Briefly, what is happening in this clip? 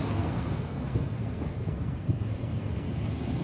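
SBB double-deck passenger coaches rolling slowly past close by with a steady rumble.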